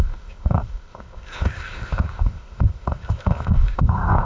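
Canoe paddling: paddle strokes and water knocking against the canoe's hull in uneven thumps about every half second, with one sharper, louder knock near the end.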